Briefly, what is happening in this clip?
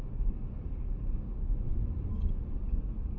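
Steady low rumble of tyres and engine heard from inside a car at expressway speed.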